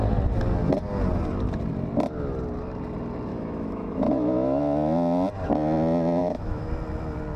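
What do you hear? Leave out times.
Kawasaki KX125 two-stroke dirt bike engine ridden hard off-road, revving up and dropping back over and over as the throttle opens and closes, heard close from the rider's helmet.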